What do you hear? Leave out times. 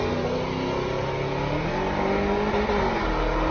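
A race car's engine launches hard and accelerates, its pitch climbing and dropping back at each gear change.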